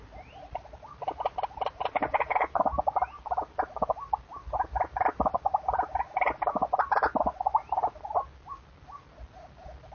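White-breasted waterhen calling: a rapid run of short clucking notes that starts about half a second in and stops a couple of seconds before the end, with a few soft scattered notes before and after.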